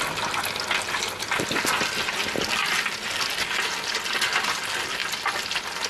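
A bucket full of live American signal crayfish crawling over one another: a faint, continuous crackle of many small clicks and scrapes as their shells and claws knock and rub together and against the bucket.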